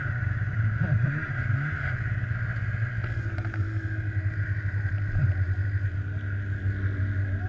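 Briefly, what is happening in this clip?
Snowmobile engine running.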